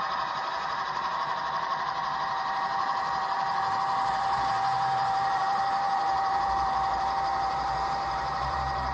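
Model railway grain train rolling past: a steady whirr of wagon wheels on the track with a steady high whine, and a low rumble that comes in about halfway through.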